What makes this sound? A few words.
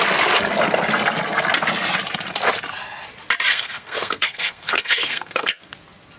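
pouring liquid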